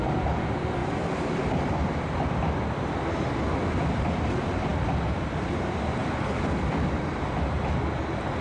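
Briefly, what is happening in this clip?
Electric trains running along a station platform, a steady hum and rumble of motors and wheels on rail.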